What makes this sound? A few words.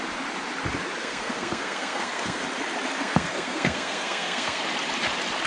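stream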